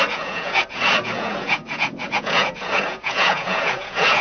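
Handsaw sawing through a wooden post in steady back-and-forth strokes, about two a second.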